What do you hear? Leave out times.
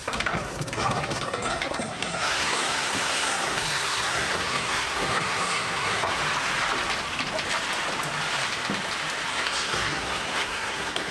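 Dry goat feed poured from a plastic bucket into a wooden trough.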